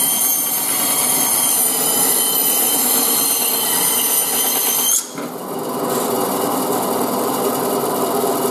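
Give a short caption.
Ryobi benchtop band saw running and cutting lengthwise through a rack of ribs, with a steady high whine over a rasping cut.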